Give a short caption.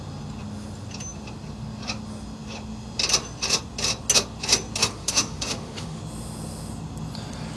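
Metal clicks of a bolt and nut being fitted by hand at a hydraulic cylinder's mounting eye.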